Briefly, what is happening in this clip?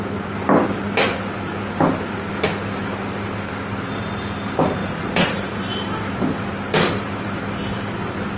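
Chess pieces being set down on the board and chess clock buttons being pressed during a blitz game.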